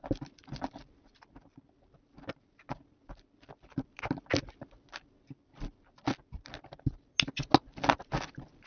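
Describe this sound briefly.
Dried persimmon slices crackling and rustling as fingers sift and lift them in a plastic mesh basket: scattered dry crinkles and clicks.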